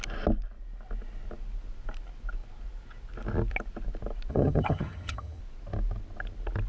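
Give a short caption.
Water sloshing and swirling against an underwater camera, heard muffled through its housing, with irregular knocks and clicks over a steady low rumble.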